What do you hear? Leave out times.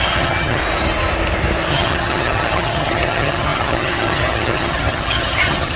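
Manually controlled level-crossing barriers rising after a train has gone by, over a steady low rumble and faint hum, with several clicks and clanks as the booms come upright.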